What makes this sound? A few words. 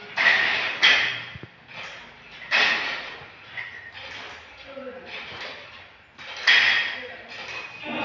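weight stack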